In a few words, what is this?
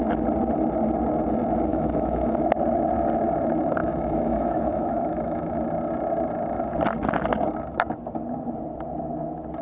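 bicycle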